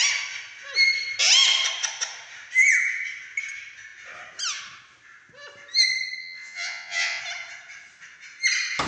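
Parakeets screeching: a string of harsh calls that slide downward in pitch, with a short lull about five seconds in and a loud burst of calls, with a thump, near the end.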